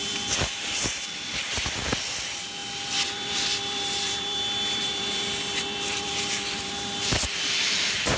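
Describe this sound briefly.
CNC router spindle running with a steady high whine while its bit cuts a contour through a flat sheet, over a continuous rasp of cutting.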